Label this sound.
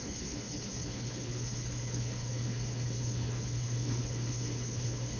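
nebulizer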